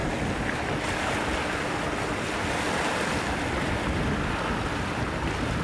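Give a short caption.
Small waves washing in over rocks and pebbles on a stony shore.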